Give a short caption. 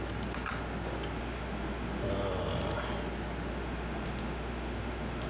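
Computer keyboard and mouse clicks.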